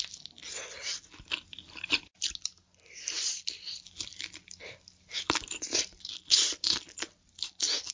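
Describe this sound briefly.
Close-miked eating: crunching bites and chewing of sauce-coated fried chicken, many sharp crunches one after another.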